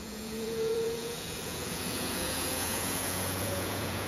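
Transport for Wales Class 197 diesel multiple unit passing along the platform: a low engine rumble and swelling rail noise, with a short steady tone about half a second in.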